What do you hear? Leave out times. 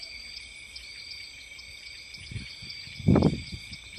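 Steady insect chorus of crickets.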